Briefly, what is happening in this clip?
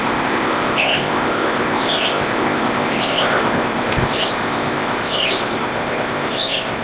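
Birds chirping.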